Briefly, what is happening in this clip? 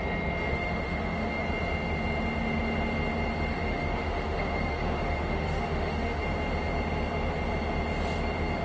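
Diesel freight train running, with a constant low rumble and several steady high-pitched whining tones.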